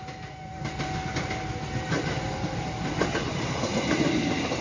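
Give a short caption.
A KAI Commuter electric multiple-unit train passing at speed.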